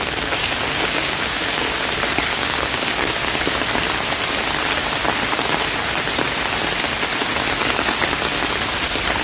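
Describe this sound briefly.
Steady tropical rain falling on foliage and wet brick paving, a dense patter of drops.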